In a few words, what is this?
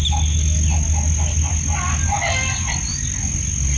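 wind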